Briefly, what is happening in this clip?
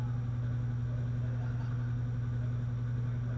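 Loud steady low hum, unchanging, with a fainter tone an octave above it. Faint distant voices come and go underneath.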